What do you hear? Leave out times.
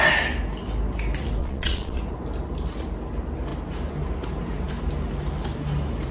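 Soft, close-miked chewing and wet mouth sounds of a person eating sliced sausage, with a few faint clicks.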